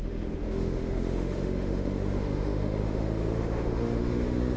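KTM Duke 390's single-cylinder engine pulling hard under throttle, its pitch rising steadily as the bike accelerates, then falling away near the end.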